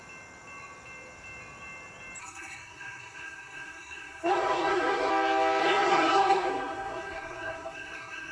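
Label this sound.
train horn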